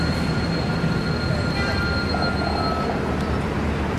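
Steady low rumble of outdoor traffic noise, with a faint thin high tone that stops about three seconds in.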